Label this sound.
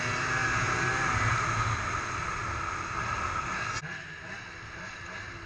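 snowmobile engine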